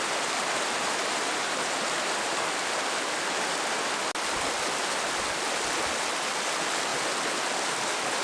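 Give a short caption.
Steady rushing of flowing water from a nearby mountain stream, an even hiss without distinct events.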